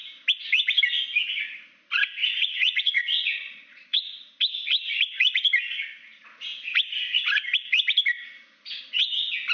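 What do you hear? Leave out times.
Red-whiskered bulbul singing: a continuous run of quick, bright chirping phrases.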